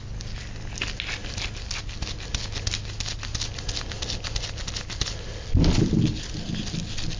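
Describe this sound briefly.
Handling noise of greasy metal tilt-mechanism parts being screwed together by gloved hands on a threaded worm screw: light clicks and rubbing throughout.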